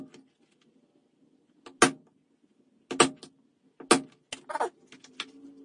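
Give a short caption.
A mallet striking a leather hole punch through vegetable-tanned leather.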